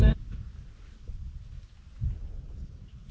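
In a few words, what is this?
car interior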